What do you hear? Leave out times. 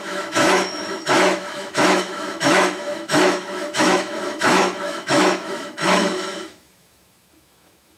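Hishiki Japanese rip saw cutting dovetail pins in a wooden board.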